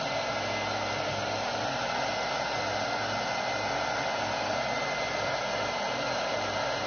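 Steady hiss of rushing air, like a running blower, with a faint low hum underneath and no change in level.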